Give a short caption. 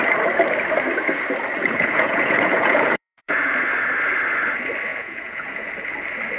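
Steady underwater hiss and gurgling picked up through a video camera's underwater housing.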